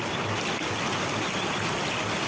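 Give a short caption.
Steady rush of running water from a small stream.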